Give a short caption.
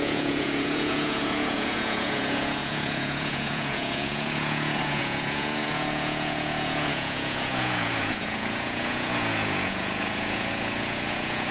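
Sachs KM3 110 cc Wankel rotary engine of a Wolf rotary lawn mower running while mowing grass. Its pitch sags and recovers a few times.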